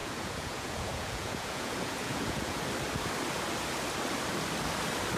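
Cascading water of Little Amicalola Falls rushing steadily, growing slightly louder toward the end, with a few soft low knocks near the end.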